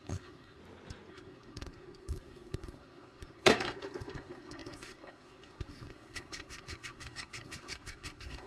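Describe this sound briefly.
Hand tools tightening engine protection bar bolts to torque: a metallic clink.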